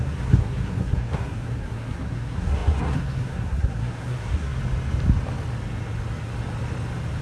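Fourth-generation Toyota 4Runner's V8 engine running steadily at low revs as the SUV crawls over rocks, with a few low thumps.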